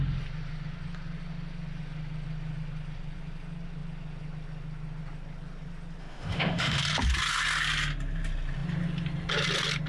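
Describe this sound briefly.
Car tyre rolling over and crushing small plastic objects on asphalt.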